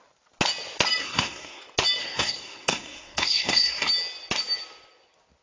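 About ten pistol shots fired in quick succession at steel plate targets, each hit followed by a clanging ring of the steel. The string starts about half a second in and ends before the five-second mark.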